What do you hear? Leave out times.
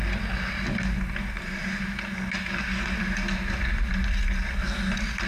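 Ice hockey play with a steady low rumble and a handful of sharp clacks of sticks and puck on the ice.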